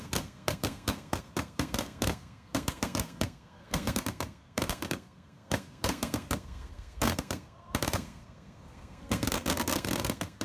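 Rapid barrage of aerial firework shell bursts in a display finale: many sharp bangs in quick clusters, with a short lull about eight seconds in, then a dense volley near the end.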